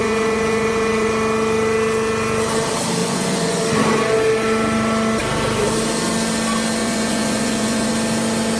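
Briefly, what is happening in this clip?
Hydraulic sawdust baling press running, its motor and hydraulic pump giving a steady hum whose pitch pattern shifts a few times as the press works through its cycle.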